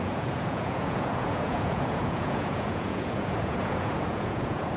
Changhua County, Taiwan - The sound of the wind
The sound of the wind, Zoom H6